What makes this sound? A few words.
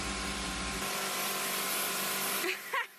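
utility vehicle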